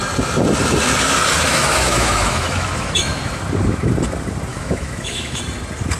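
Road traffic: a vehicle engine swells up and passes between about one and two and a half seconds in, over a steady low rumble, with a few short high squeaks.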